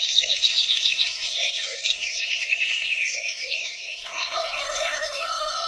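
Small birds chirping busily, with a rooster crowing once about halfway through: a call that climbs and then holds a long note. The sounds fade out near the end, a dawn ambience.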